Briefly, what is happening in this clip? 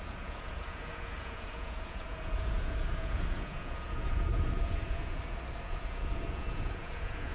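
Airbus A330-200's twin Rolls-Royce Trent 700 turbofan engines at takeoff thrust: a continuous deep rumble and roar as the jet rolls away down the runway and climbs out, slowly fading.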